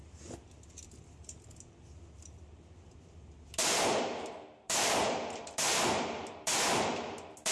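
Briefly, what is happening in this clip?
Short-barreled AR-style rifle fired at an indoor range, each shot ringing off the concrete with a long echo.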